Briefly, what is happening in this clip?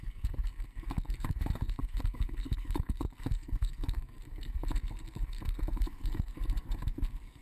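Mountain bike riding fast down a dry, rocky dirt trail: the tyres rumble over dirt and stones while the bike rattles with many small, irregular knocks.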